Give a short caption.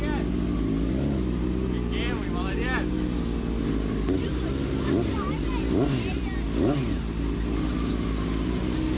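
Sport motorcycle engine running steadily at low revs while rolling at walking pace, heard close up from the rider's helmet.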